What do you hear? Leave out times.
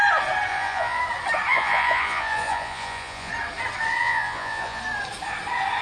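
Roosters crowing again and again, one crow after another with some calls overlapping, some loud and near, others fainter and farther off.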